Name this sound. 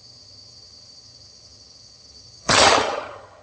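pistol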